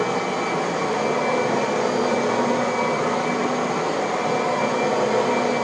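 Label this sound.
vacuum cleaner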